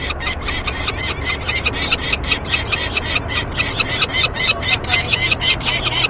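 Three-week-old peregrine falcon chick calling in a rapid, even run of short sharp notes, several a second, while held in the hand for banding.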